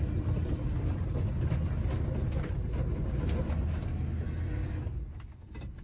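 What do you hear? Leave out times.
Chevy K20 pickup's 350 V8 engine, heard from inside the cab, revving and easing off as the plow truck drives into and pushes snow.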